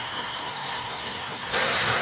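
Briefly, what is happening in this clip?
Vacuum cleaner running steadily with a whine, its hose sucking up coloured sand.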